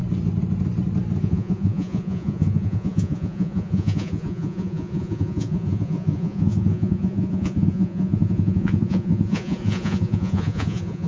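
An engine runs steadily with an even, low hum that does not change. A few faint clicks come in the second half.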